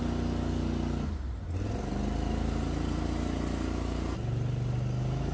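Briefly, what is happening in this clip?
Boat motor running steadily under load while the boat is held against the strong current through an open water-control gate.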